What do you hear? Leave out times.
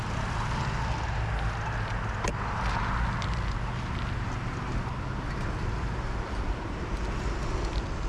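Road traffic heard from a moving bicycle: cars going by over a heavy, steady low rumble.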